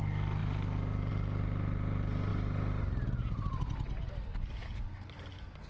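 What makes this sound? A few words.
engine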